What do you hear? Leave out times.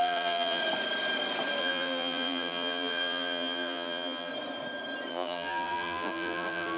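Metre-gauge electric train of the Centovalli Railway moving past.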